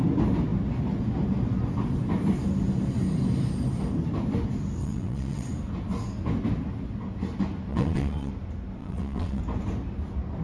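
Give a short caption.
Running sound heard inside a JR East GV-E400 series diesel-electric railcar.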